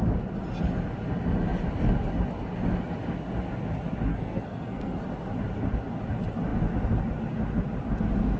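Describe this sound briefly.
Steady road noise inside a moving car's cabin.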